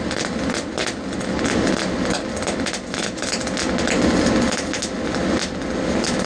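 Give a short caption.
Eastwood MIG 250 welding arc running a spray-transfer fill pass at about 30 volts and 440 inches a minute of wire: a dense, rapid crackle of pops over a steady hiss.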